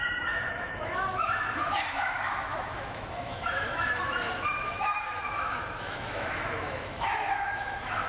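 A dog whining and yipping, with repeated short high-pitched calls throughout, over a background of people talking.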